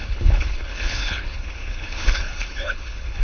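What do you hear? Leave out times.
Wind buffeting the microphone on a sailboat while a line is hauled hand over hand at the mast, the rope rasping through its blocks in a run of repeated pulls.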